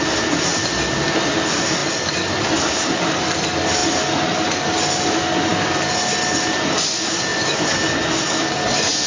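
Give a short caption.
Semi-automatic aerosol can production line running.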